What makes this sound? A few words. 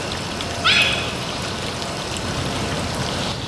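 outdoor ambience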